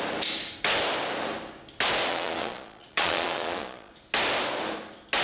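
FK BRNO PSD pistol fired at a slow, steady pace, about seven shots roughly a second apart. Each shot has a long echoing tail from the indoor range.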